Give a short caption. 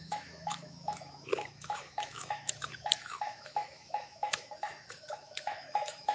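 A person chewing slices of unripe green nhót (Elaeagnus fruit).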